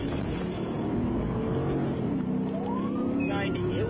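Patrol car's engine pulling hard under full acceleration, heard from inside the cabin, a steady low drone as road speed climbs. A voice cuts in near the end.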